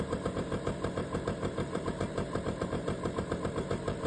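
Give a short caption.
1991 Honda EZ90 Cub's small single-cylinder four-stroke engine idling steadily after a cold start, an even run of exhaust pulses with no change in speed.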